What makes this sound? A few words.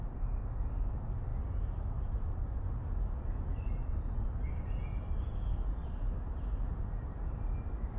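bird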